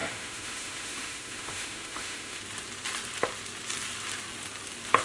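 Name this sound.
stir-frying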